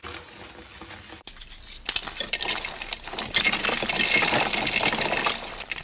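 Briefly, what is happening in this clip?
Hands crushing and crumbling blocks of dyed gym chalk and reformed chalk chunks: a dense run of crunches and crackles.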